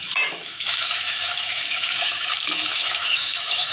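A spoon clinks once against the pot, then sliced onions start sizzling in hot oil about a second in, a steady hiss.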